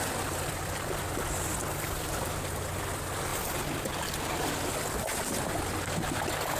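A steady low hum under an even hiss, with a few small clicks and rustles about five and a half seconds in from a hook being worked out of a caught fish's mouth.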